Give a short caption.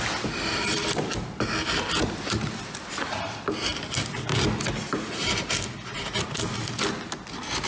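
Hand wood carving: chisels and gouges cutting into wood in many short, irregular scraping strokes, with sharp clicks of steel on wood.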